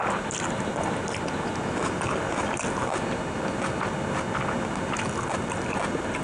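Close-miked mouth sounds of someone chewing a mouthful of chicken biryani: irregular soft wet clicks and crackles, the strongest about a third of half a second in.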